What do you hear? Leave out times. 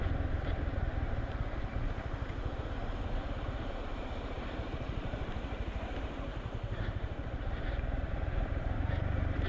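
Yamaha MT15 V2 motorcycle's 155 cc liquid-cooled single-cylinder engine running steadily while riding along, with a low rumble and road noise.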